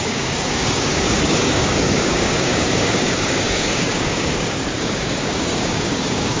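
Steady rushing beach ambience of gentle surf washing on the shore, swelling slightly about one and a half seconds in.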